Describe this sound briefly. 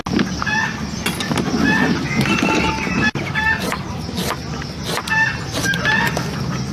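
Chickens clucking.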